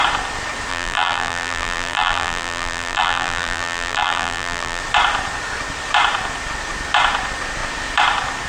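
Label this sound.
ticking clock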